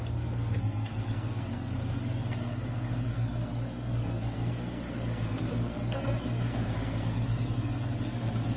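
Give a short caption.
Diesel truck engine idling steadily, the engine sound given to a model Mitsubishi Canter dump truck, with a thin high whine over most of it.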